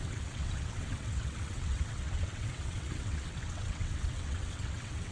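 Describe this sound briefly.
Water running steadily, an even trickle and splash with a low rumble underneath.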